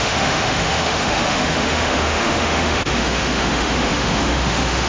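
Heavy rain and truck traffic on a wet road: a steady hiss of rain and tyre spray over the low rumble of passing truck engines. The sound breaks off for an instant about three seconds in.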